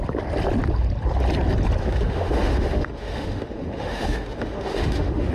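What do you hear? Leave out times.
Someone wading through knee-deep seawater.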